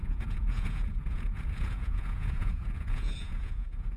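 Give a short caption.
Wind buffeting an action camera's microphone.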